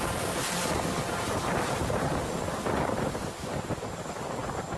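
Twin-engine turboprop plane at takeoff power, accelerating down the runway away from the microphone: a loud, steady rushing of engines and propellers, with a thin high whine joining about halfway through.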